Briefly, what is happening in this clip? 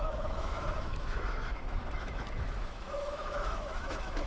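Electric dirt bike motor whining, its pitch slowly rising and falling with speed, over heavy wind rumble on the microphone.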